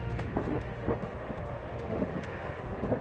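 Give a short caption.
Sand plant machinery runs with a steady low hum, heard through rough, gusting wind noise on the microphone.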